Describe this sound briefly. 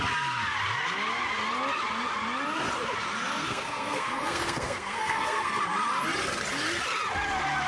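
Nissan 350Z drift car with a forged, turbocharged Toyota 1JZ straight-six, drifting: the engine revs up and down in repeated sweeps over continuous tyre squeal.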